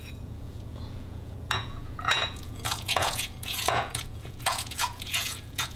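Metal fork stirring a thick cream cheese mixture in a glass bowl, with quick repeated scrapes and clinks against the glass beginning about two seconds in.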